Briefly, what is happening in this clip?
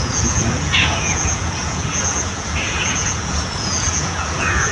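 Outdoor ambience: insects chirping in a high, evenly pulsing trill, with a few short bird calls over a low background rumble.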